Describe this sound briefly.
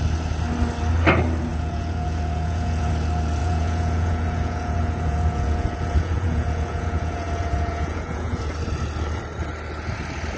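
Caterpillar 320D hydraulic excavator running steadily as it digs and swings, with a deep engine hum and a hydraulic whine that rises and falls as the arm works. Two sharp knocks cut through.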